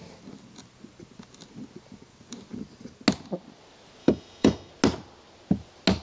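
A hammer driving square hardwood (ironwood) pegs into round holes through a birch bark canoe's gunnel caps: faint handling sounds, then about seven sharp wooden knocks from about halfway through, a few to each second.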